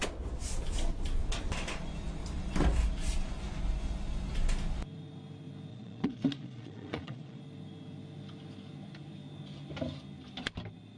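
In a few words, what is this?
room noise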